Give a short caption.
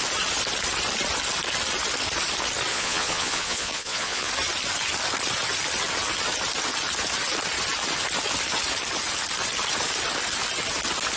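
Steady rain falling, with an occasional faint knock.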